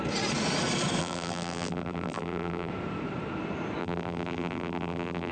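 Subway card-recharge machine's bill acceptor drawing in a banknote: a motorised whirr of about a second and a half, then a click. A steady low hum carries on after it.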